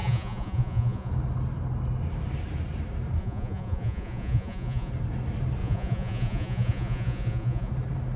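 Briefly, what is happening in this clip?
Car cabin noise while driving: steady engine hum and tyre rumble on the road.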